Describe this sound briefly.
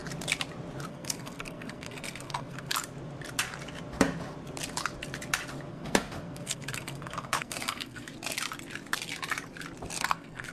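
A string of irregular sharp clicks and taps, typical of raw eggs being cracked one after another into a strainer.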